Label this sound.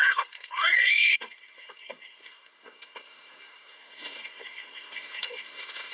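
child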